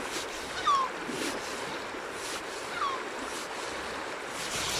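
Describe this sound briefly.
Steady rush of a braided river's flowing water.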